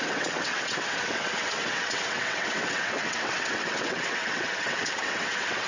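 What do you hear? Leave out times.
Open safari vehicle driving over rough grassland: steady engine and road noise with frequent small knocks and rattles throughout.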